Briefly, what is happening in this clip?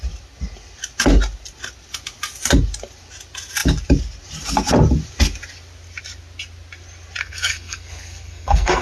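A knife whittling softwood cut from a 2x4, paring and shaving it in short scraping strokes, with rubbing and the knocks of the wood and tools on the work board.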